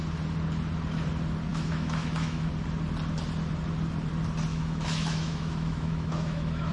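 A steady low mechanical hum from a large fan running right beside the microphone, with scattered sharp clacks of hockey sticks and puck from play across the rink. The loudest clack comes about four and a half seconds in.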